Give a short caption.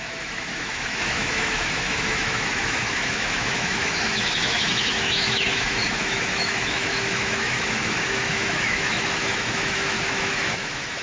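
Creek water rushing steadily over rocks.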